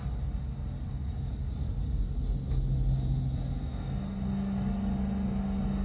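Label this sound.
soundtrack drone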